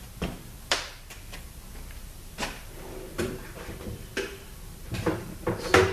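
Scattered light clicks and knocks of hand tools being handled and set down on a metal workbench, about seven in all at uneven intervals, the loudest near the end.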